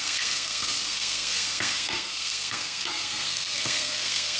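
Potato masala filling sizzling in oil in a nonstick frying pan while a wooden spatula stirs and scrapes through it, with short irregular knocks against the pan.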